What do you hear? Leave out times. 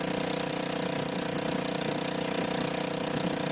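The small engine of a paragliding tow rig running steadily.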